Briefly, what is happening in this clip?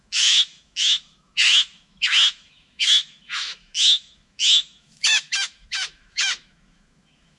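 Satin bowerbird giving harsh, loud calls during a courtship display.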